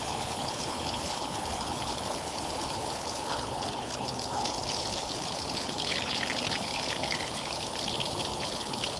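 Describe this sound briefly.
Bristle brush scrubbing over engine-bay plastics in quick strokes.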